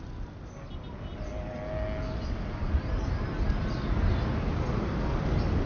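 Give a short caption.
Diesel locomotive of an Indonesian local passenger train approaching.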